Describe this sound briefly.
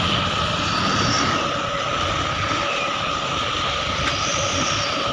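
Diesel engines of heavy mining machinery, excavators and a dump truck, running steadily: a continuous low rumble with a steady high whine over it.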